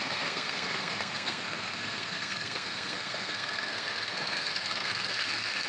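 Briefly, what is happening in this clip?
Hornby OO-gauge model locomotives on 0-6-0 motorised chassis running on track, pulling wagons: a steady small-motor whine with wheels rattling over the rails.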